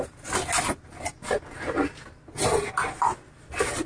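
Cardboard scraping and rubbing in short, irregular bursts as a boxed headset is slid out of a corrugated shipping carton.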